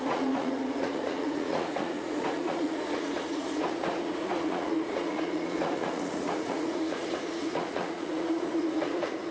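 Hankyu electric train cars rolling slowly past close by over the junction's points and crossings, with an irregular clatter of wheel clicks and clacks over rail joints and frogs. Under the clatter is a steady low hum that rises slightly in pitch.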